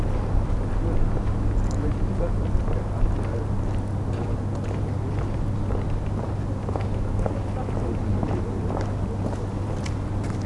Berlin: Vermessungspunkt Friedel- / Pflügerstraße - Klangvermessung Kreuzkölln ::: 31.10.2013 ::: 23:56